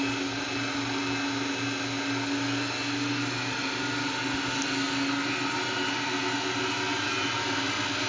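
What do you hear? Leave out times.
Motor-driven experimental generator whirring as it is brought up to speed toward about 2200 RPM.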